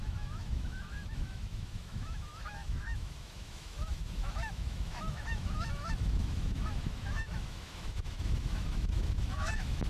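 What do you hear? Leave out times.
Flock of Canada geese honking, many short overlapping calls, with strong wind rumbling on the microphone.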